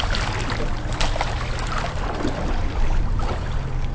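Water splashing and sloshing at the surface beside a boat, with a steady low hum underneath.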